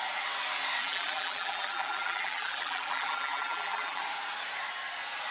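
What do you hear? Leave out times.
Handheld hair dryer running continuously, a steady rush of air with a faint steady whine from its motor.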